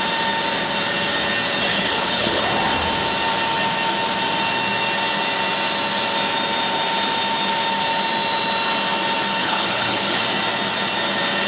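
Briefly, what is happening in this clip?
Robotic grinding head running along the weld seams of a metal cabinet: a steady, high-pitched grinding hiss with a constant whine.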